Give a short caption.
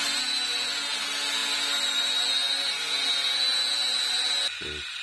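Small toy camera drone's motors and propellers whirring with a high-pitched whine while the drone is held in the hand.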